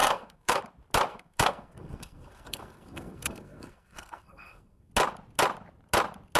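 Kahr CW9 9mm pistol firing 115-grain full metal jacket rounds in rapid strings: about five sharp shots half a second apart, a pause of about three and a half seconds with fainter knocks and scuffs, then another five shots at the same pace.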